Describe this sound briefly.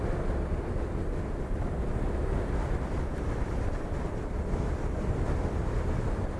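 Suzuki Gladius 400's V-twin engine running at a steady pace on the move, mixed with wind rushing over the microphone.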